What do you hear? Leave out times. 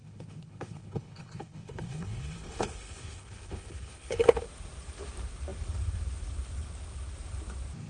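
Metal spoon clinking and scraping against steel cooking pots as diced potatoes are transferred into a pot of water, with scattered sharp clinks over a faint steady hiss.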